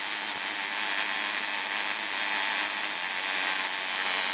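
Magnifier-style Tesla coil running, with a steady buzzing hiss from the spark arcing between two of its coils.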